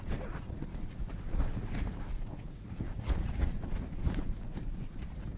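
Strong wind battering a tent, heard from inside: the tent fabric flaps and snaps in irregular strokes over a constant low rumble of wind.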